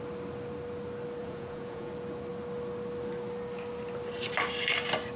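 A faint steady hum on one pitch, then a short clatter of sharp knocks and taps about four and a half seconds in.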